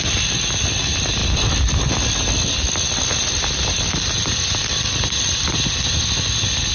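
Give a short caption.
Wood campfire crackling, with scattered small clicks and a few louder pops, under a steady high insect drone.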